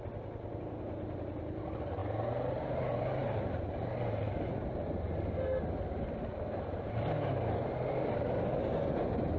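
Kawasaki Versys motorcycle engine running at low road speed, with the throttle opened in steps so the engine note rises several times, and a louder surge of throttle about three quarters of the way through.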